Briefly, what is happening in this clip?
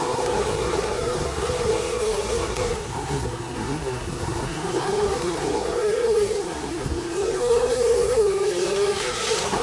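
7-inch FPV quadcopter's motors and propellers whining, heard from on board, the pitch dipping and rising as the throttle changes.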